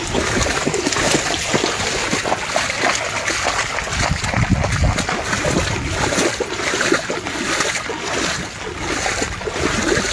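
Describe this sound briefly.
Shallow floodwater splashing and trickling, with many small irregular splashes over a steady watery hiss.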